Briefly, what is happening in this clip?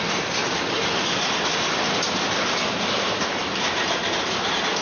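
Freight cars of a mixed manifest train rolling past close by: steel wheels clacking over rail joints over a steady rolling rumble.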